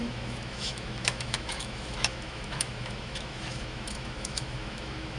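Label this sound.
gun parts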